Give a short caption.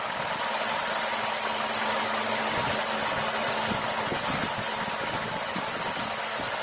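Steady mechanical hum of a running motor.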